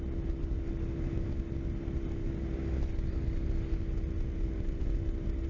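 Kawasaki Ninja 250's parallel-twin engine running steadily at highway cruising speed, heard from the rider's seat over a heavy low rumble of wind on the microphone, a little louder about two and a half seconds in.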